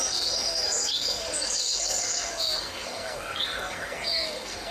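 Birdsong from several birds: high chirps and short whistles over a low call repeated about once or twice a second.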